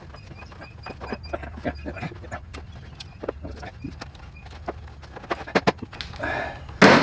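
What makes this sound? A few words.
plastic pipes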